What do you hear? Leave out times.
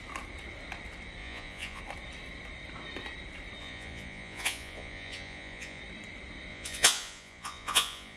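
Close-up eating sounds of crab.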